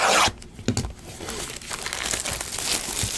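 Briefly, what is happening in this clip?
Plastic shrink-wrap being torn off a sealed trading-card box.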